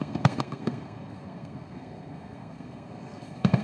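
Aerial fireworks shells bursting: a few sharp bangs in the first half second, a quieter lull, then a quick cluster of bangs near the end.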